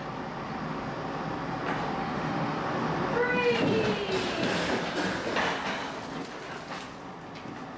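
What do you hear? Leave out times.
Plastic-and-wire dog crate doors clattering, with a couple of brief high falling squeals.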